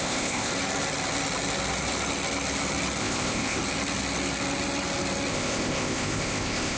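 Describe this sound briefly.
Asphalt paver's engine and screed running steadily while laying hot mix with a notched wedge joint attachment.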